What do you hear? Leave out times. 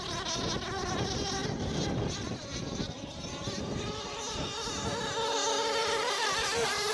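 Radio-controlled racing boat's motor running at speed across the water, its pitch wavering up and down as it runs.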